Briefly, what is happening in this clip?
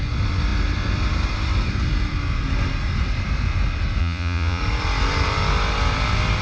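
Ducati Multistrada's V-twin engine under way, revving up through the gears again and again with its pitch climbing.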